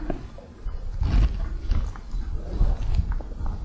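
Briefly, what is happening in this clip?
Irregular low rumbling and rustling noises.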